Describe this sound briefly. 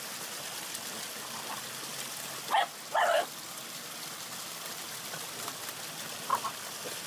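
Small waterfall splashing steadily into a rocky pool.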